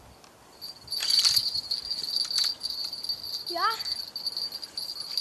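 Small bite bell on a fishing rod jingling steadily as a hooked fish pulls on the line, with a louder burst of ringing about a second in.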